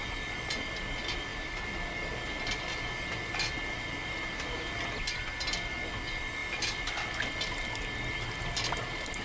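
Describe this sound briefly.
The small electric motor of a miniature model juice-pressing machine running steadily and turning its drum through a belt, with a constant high whine and scattered clicks and rattles.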